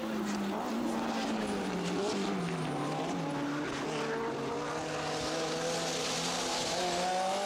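Racing car engine running hard, its note falling over the first three seconds, holding fairly steady, then climbing again near the end.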